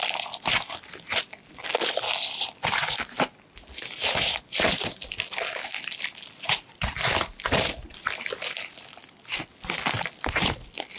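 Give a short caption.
Slime squeezed, kneaded and stretched by hand, giving a continuous run of irregular wet crackles and pops as air caught in the slime bursts.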